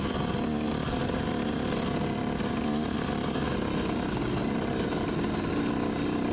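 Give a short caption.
Dirt bike engine heard from the bike itself, revving up and dropping back again and again as the throttle is opened and closed.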